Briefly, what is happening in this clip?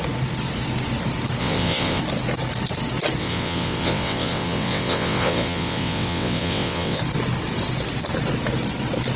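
Hands handling a cardboard toy box and its plastic packaging: scattered clicks and taps of cardboard.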